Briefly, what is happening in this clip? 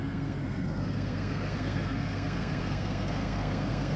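Massey Ferguson tractor's diesel engine running steadily while pulling a Vermeer 504M round baler in the field, with the baler's machinery working.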